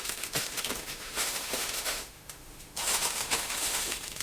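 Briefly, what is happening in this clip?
Thin clear plastic bag crinkling and rustling as bagged plastic model-kit sprues are handled.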